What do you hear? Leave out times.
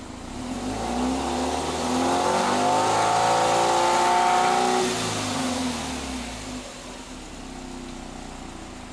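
Subaru Impreza WRX STI 2.0 hatchback's turbocharged flat-four boxer engine idling, heard at the exhaust tips.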